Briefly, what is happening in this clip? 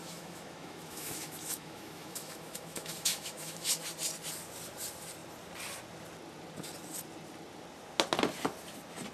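Soft taps and rubbing of gloved hands rounding pieces of pretzel dough on a plastic work table, over a steady low hum.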